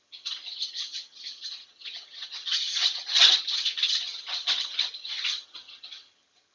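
A 2018-19 SP Authentic hockey card pack's foil wrapper being torn open and crinkled as the cards are pulled out: a run of rapid, crackly rustles, with one more short crackle near the end.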